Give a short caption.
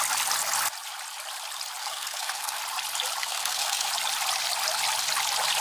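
Water trickling steadily from a bamboo spout into a small pond.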